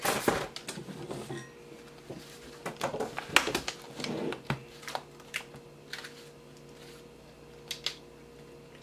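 Clatter of a plastic egg carton being handled and set down on a wooden table, then scattered light clicks and taps as an egg is cracked and its yolk passed between the shell halves, over a faint steady hum.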